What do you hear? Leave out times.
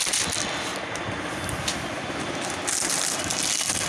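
Plastic packaging rustling and crinkling in irregular crackles as a plastic courier mailer is pulled open and a dress in a clear plastic packet is handled.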